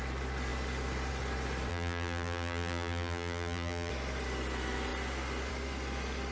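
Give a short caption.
Kubota L4701 compact tractor's four-cylinder diesel engine running steadily while the tractor drives through snow, heard from the operator's seat.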